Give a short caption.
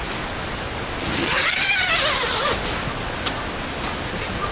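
Roe deer barking.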